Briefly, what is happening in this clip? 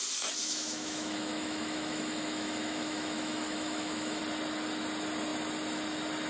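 Cordless drill motor running steadily as it bores through a steel bracket held in a bench vice.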